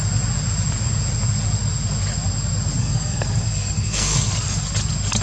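Steady high-pitched drone of insects, one unbroken tone, over a low steady rumble, with a few brief rustles about four and five seconds in.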